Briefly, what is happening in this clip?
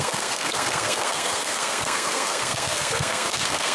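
Lakeshore ambience.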